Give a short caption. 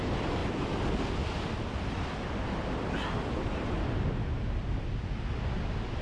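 Heavy surf breaking and washing over shore rocks in a steady roar, with wind buffeting the microphone.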